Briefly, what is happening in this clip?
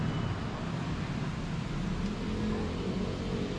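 Busy street traffic: a steady, loud rumble of vehicle engines.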